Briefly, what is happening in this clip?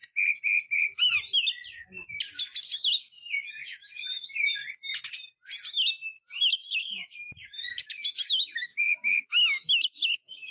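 Oriental magpie-robin singing: a long, fast, varied run of whistles, chirps and trills with only brief pauses.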